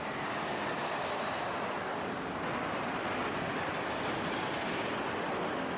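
Jet airliner passing low overhead on landing approach: a rushing engine noise that grows fuller about two and a half seconds in and is strongest as the plane crosses, mixed with the running of motorbikes and cars on the road below. A lower engine hum from the road traffic comes up near the end.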